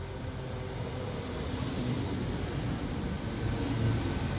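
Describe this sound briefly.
Train running through the station.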